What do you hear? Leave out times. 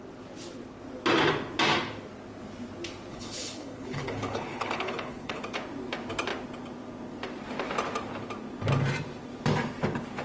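Clear plastic refrigerator crisper drawers and food containers being handled and slid back into a fridge: a series of plastic knocks, clatters and sliding scrapes at irregular intervals.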